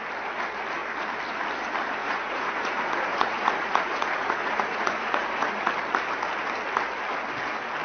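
Audience applauding: many hands clapping steadily, swelling a little in the middle.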